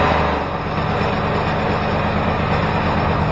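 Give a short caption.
Home-built 424cc inline twin made of two coupled Predator 212 single-cylinder four-stroke engines, running on a stand with its throttle worked by hand and its carburetor needle lowered to bring down a high idle.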